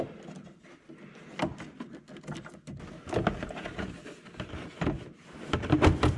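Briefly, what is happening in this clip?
Hands working wiring and a plastic console cover on a track loader: rustling, clicking and small knocks.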